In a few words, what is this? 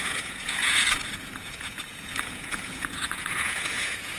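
sailboat hull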